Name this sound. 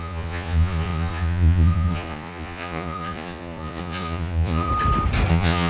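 reversing alarm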